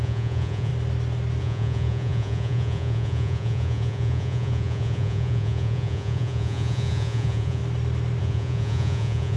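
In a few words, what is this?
engine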